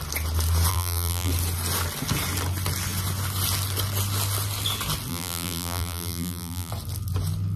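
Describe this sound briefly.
Foil-lined paper burger wrapper crinkling and crumpling as hands fold it around a burger, a continuous crackle of many small crackles, over a low steady hum.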